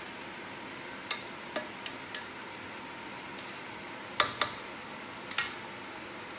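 Spatula levelling rice in a stone-coated pot, with several light clicks of the spatula against the pot and two sharper taps close together about halfway through, over a steady background hiss.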